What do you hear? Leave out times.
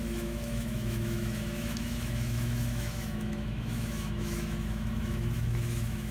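Rubber-gloved hands scrubbing a sink with a sponge and Comet cleanser paste, a gritty rubbing hiss. Underneath, louder, a lawn mower engine runs outdoors, a steady drone that swells and eases.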